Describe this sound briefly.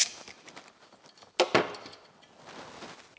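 Hand work on a car's windshield wiper arm and cowl.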